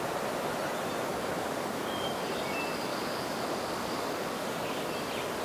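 Steady outdoor rushing background noise, with a few faint, short, high bird chirps through the middle and late part.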